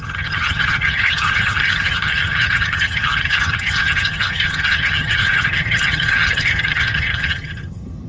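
Thin stream of used engine oil draining from the sump plug hole and splashing steadily into the oil already in a drain pan below. It cuts off abruptly about seven and a half seconds in.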